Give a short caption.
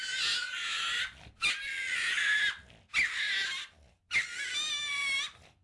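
A small dog barking.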